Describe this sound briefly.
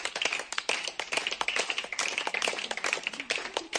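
A group of women clapping irregularly, many quick claps overlapping, with several women's voices chattering in the background.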